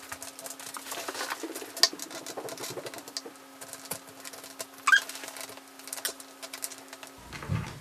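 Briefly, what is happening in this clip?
Hands prying at the split seam of a frozen durian's hard, spiky husk: irregular cracks, clicks and scratchy rustles, with a longer scratchy stretch late on. The husk resists because the fruit is still partly frozen.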